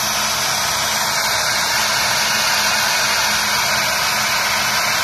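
Steady rushing air noise from running workshop machinery, with a faint low hum under it. It holds at one even level throughout.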